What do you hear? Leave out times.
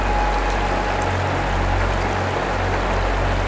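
Mountain creek running over rocks: a steady rush of water.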